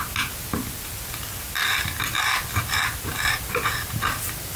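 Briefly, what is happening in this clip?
Phillips screwdriver being pushed and twisted through clear grip tape into a skateboard deck's truck-mounting holes: faint, irregular scraping and crunching as the gritty tape is punctured and ground open.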